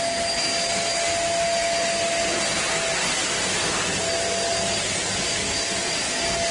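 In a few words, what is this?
vacuum cleaner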